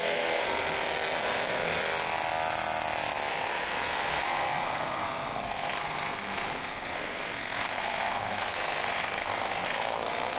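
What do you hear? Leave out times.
Petrol brushcutter's two-stroke engine running hard while cutting grass and brush. Its pitch sags and climbs back again a few times as the cutting head takes and sheds load.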